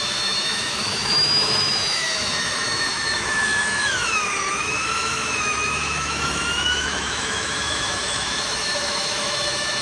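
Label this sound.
electric drill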